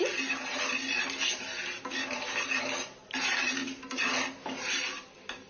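Wooden spatula scraping and stirring in a nonstick frying pan, working spice powder into melted butter and oil in a string of irregular strokes that die away near the end.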